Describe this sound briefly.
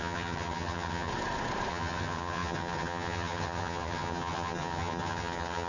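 Mitsubishi Adventure's gasoline engine idling steadily with the air conditioning on while it warms up, with a slight shake at idle that the mechanic judges normal.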